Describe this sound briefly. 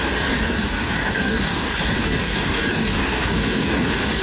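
Freight train cars rolling past steadily on the rails.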